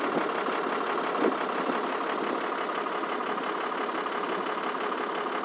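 A truck engine idling steadily, heard from inside the tow truck's cab, with an even, fast pulse and no change in pitch.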